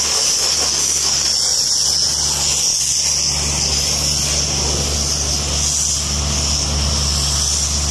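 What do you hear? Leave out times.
A sandblasting nozzle hisses steadily as compressed air and abrasive strip zinc coating off steel plates.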